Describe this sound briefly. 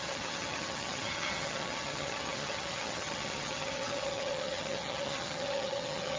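Prolux X8 Elite backpack vacuum running steadily: a constant whine over an even hiss.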